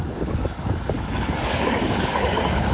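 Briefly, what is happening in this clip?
JR West 521-series electric train passing at speed close by.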